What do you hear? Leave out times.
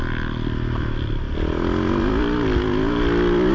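Off-road race motorcycle engine revving up and down continuously under hard riding, its pitch climbing and dropping again and again as the throttle is worked and gears change.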